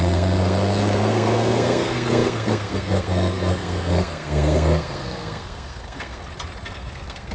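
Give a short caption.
2.2-litre turbo diesel engine from a 1983 Ford Ranger being driven hard, revving up and down again and again.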